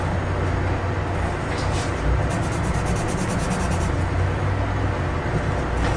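Coloured pencil scratching across the smooth side of cold-press mixed-media paper. It comes as short strokes, with a run of quick back-and-forth strokes in the middle as a shape is filled in.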